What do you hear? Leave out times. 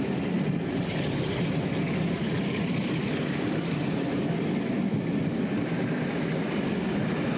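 Class 47 diesel locomotive approaching and passing close by.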